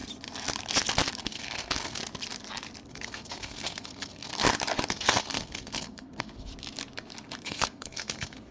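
Foil wrapper of a 2019 Topps Tier One baseball card pack being crinkled and torn open by hand: a dense run of sharp crackles and rustling, with louder bursts now and then.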